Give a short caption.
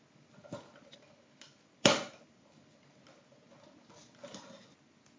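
Wooden kit pieces clicking and knocking as they are handled and fitted together. There are a few soft clacks.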